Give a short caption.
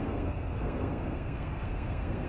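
Steady rumble of a vehicle driving, with wind rushing over the microphone in the open back of the vehicle.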